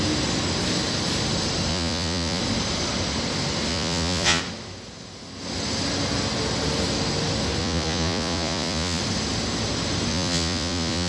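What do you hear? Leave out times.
Bakery working sound.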